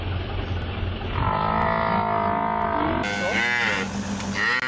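African buffalo calf bawling in distress, the cry of a calf attacked by lions. There are three drawn-out calls: a long bawl starting about one and a half seconds in, a short one, then another long one near the end.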